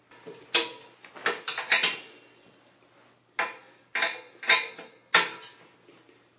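Small metal wrench clinking against a brass drain fitting on the underside of a steel air compressor tank as the fitting is tightened: about seven sharp metallic clinks, each with a short ring, at uneven intervals.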